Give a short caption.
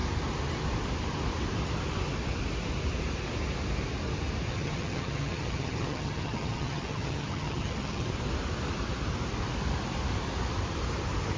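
Waterfall plunging into a canyon: a loud, steady rush of falling water.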